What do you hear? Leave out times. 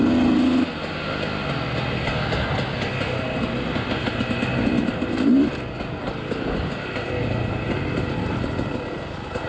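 Two-stroke dirt bike engine ridden on rough trail, its revs rising and falling with the throttle and cut back briefly a few times.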